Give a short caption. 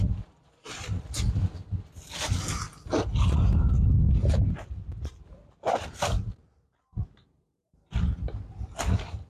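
A machete chopping and snapping dry branches in undergrowth, with the crackle and rustle of dry leaves and twigs being broken and trampled. Irregular sharp cracks and rustling come in clusters.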